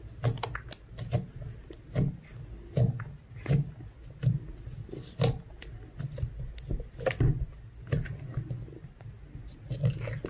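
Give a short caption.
Fingers pressing and poking slightly sticky, melted slime in a tub, making irregular sticky clicks and pops as they push in and pull out.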